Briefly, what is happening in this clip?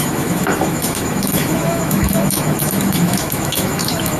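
Mustard seeds and cumin crackling in hot oil in a kadhai during a tadka: irregular sharp pops.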